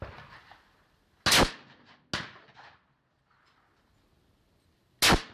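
Shotgun fired twice at clay targets, two loud sharp bangs about four seconds apart, each ringing out briefly over the range. A quieter crack comes shortly after the first shot.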